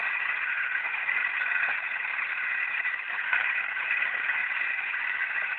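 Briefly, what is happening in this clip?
Small battery-powered electric motor of a homemade cardboard toy tractor running steadily with a high whine as it pulls its trolley.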